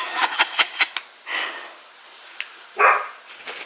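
A cat jumping and scuffling at a toy on a couch: a few short, sudden sounds, the loudest at the start with a brief squeak in it, and another sharp one about three seconds in.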